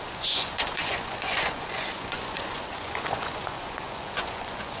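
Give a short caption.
Rustling and small knocks of the angler's sleeve and hand close to the microphone as he handles the rod and lifts a small fish out of the river.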